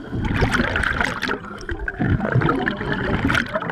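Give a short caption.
Scuba divers' exhaled breath bubbling out of their regulators, heard underwater.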